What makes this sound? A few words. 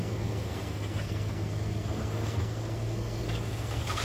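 vehicle engine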